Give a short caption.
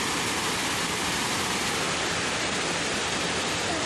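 Steady rushing of a shallow stream flowing over rocks.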